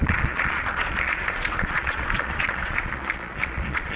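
Audience applauding steadily: many hands clapping at once.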